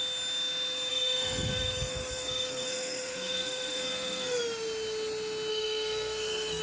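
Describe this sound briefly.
Ingco CVLI2001 20 V cordless handheld vacuum cleaner switched on.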